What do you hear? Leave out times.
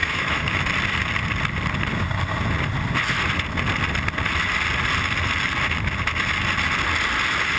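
Freefall airflow rushing over a jumper's helmet-mounted camera: a loud, steady rush of wind noise with a low rumble, unbroken throughout.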